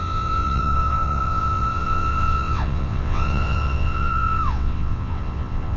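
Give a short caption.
Wind rushing over the camera microphone in paragliding flight, with two long high-pitched cries of excitement from a passenger.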